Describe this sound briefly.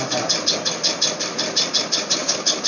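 A machine or motor running steadily.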